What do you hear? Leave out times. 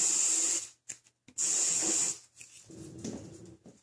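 Aerosol can of Axe body spray hissing in bursts into the fuel hole of a homemade bottle potato gun.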